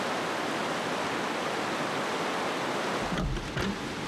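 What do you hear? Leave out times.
Steady rush of a valley stream running high after heavy overnight rain, like a waterfall.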